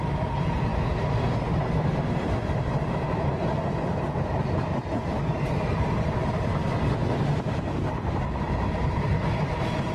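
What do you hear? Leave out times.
Covered hopper cars of a freight train rolling past at speed: a steady rumble and rattle of wheels on rail.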